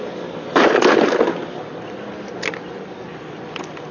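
Handling noise at a plastic cooler as a live fish is being put in: a short, loud burst of clattering about half a second in, then a couple of single knocks.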